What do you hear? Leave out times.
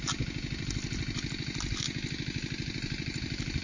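A small engine running steadily, with a few light clicks and knocks over it.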